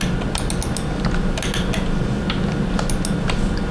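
Computer keyboard and mouse clicks: a dozen or so short, irregular taps, over a faint steady low hum.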